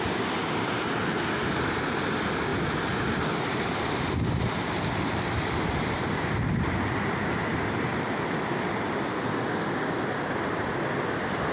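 Muddy floodwater rushing and spilling over an embankment edge, a steady roar of water. Twice, a brief low bump on the microphone.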